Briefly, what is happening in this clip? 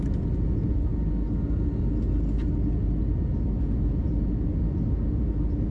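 Airbus A320neo cabin noise during climb-out, heard from inside the cabin.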